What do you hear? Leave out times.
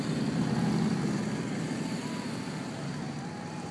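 A long column of Harley-Davidson V-twin touring motorcycles riding past one after another.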